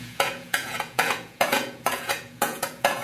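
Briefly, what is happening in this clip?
Metal spoon scraping chopped onions off a plate into a metal karahi of oil and stirring them.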